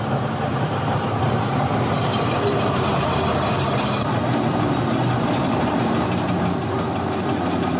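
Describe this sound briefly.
Metal-turning lathe running, its cutting tool turning a steel truck rim plate: a steady machine drone.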